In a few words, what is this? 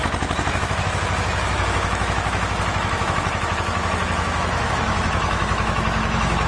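tractor engine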